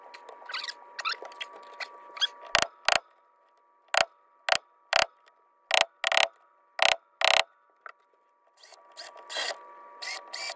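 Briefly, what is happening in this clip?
Scattered sharp clicks and knocks as a King Starboard cabinet door and its hinge hardware are handled and fitted against the cabinet frame, over a steady hum.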